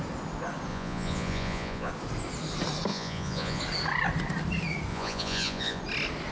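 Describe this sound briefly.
Pondside outdoor ambience: birds chirping now and then over a steady low rumble.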